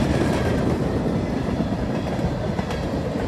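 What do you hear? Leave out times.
Empty open-top coal cars of a long freight train rolling past.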